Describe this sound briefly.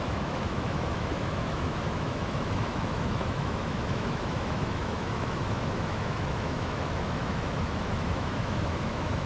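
Steady rushing of a mountain stream, a constant hiss of fast water with no change through the stretch.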